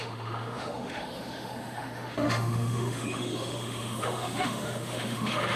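JCB 3DX backhoe loader's diesel engine running steadily under hydraulic load. About two and a half seconds in it abruptly becomes louder, with knocks and rattles. Near the end soil pours from the bucket into a tractor trolley.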